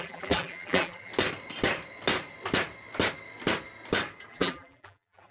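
Homemade 25 kg power hammer pounding a red-hot khukuri blade held in tongs, about two blows a second with a steady metallic ring, stopping about four seconds in. A few lighter knocks follow.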